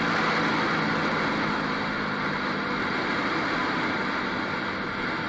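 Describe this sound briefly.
Heavy wind rushing over the action camera's microphone at riding speed, with the Bajaj Pulsar RS200's engine underneath.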